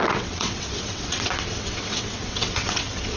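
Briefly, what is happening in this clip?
Hands crushing and crumbling pieces of reformed gym chalk: soft, dry crunches and small cracks.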